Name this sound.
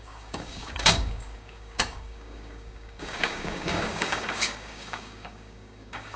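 thump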